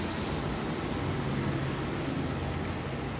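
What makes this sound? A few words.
cricket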